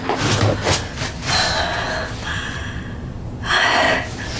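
A woman's breathing, close by: soft breaths, then one loud, short burst of breath into a tissue held to her nose and mouth about four seconds in. A sharp knock sounds about half a second in.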